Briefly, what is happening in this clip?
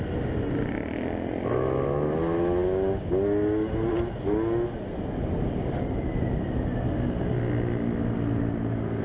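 Very loud tuned two-stroke scooter engine, a Peugeot Speedfight, under way.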